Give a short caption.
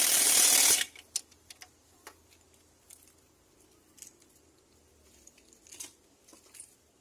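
Ratchet wrench clicking on a bolt at the gearbox.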